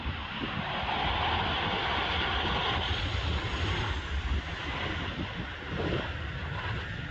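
Boeing 737 jet engines on landing approach: a rushing whine that swells as the airliner passes close, loudest a few seconds in, then eases. Gusty wind rumbles on the microphone underneath.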